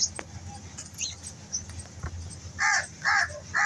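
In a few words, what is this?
crow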